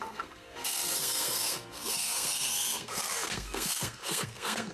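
Cordless screwdriver running in a series of trigger bursts on screws in a car's front bumper carrier, its motor whine rising and falling in pitch. Two longer runs come about one and two seconds in, then several shorter ones.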